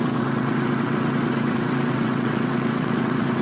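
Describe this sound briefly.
Mitsubishi 6A13 2.5-litre V6 engine just started.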